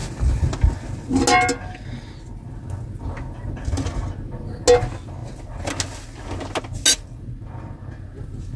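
Three sharp knocks of hard objects a few seconds apart, the first the loudest; the first two ring briefly, with a low, steady rumble underneath.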